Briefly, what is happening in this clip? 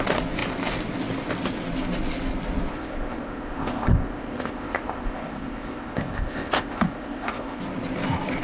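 Plastic shrink wrap crackling and cardboard rustling as a sealed trading-card box is unwrapped and opened by hand.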